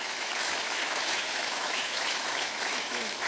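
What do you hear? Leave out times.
Audience applauding at length in a large hall, a dense, even clapping that starts all at once and holds a steady level.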